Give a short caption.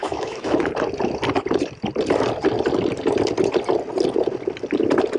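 Mountain bike ridden over rough, rocky trail.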